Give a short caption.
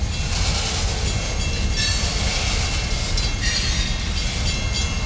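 Freight train tank cars rolling over the rails with a steady rumble, and thin high-pitched wheel squeals coming and going.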